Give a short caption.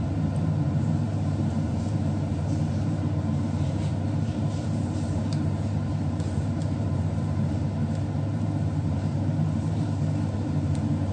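A steady low machine hum that runs on unchanged, with a few faint light ticks over it.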